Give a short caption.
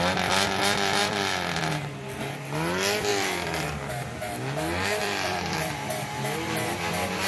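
Mk1 Volkswagen Golf engine revved through its exhaust.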